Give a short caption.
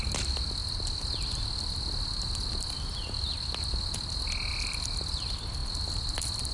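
Campfire of burning logs crackling, with scattered sharp pops.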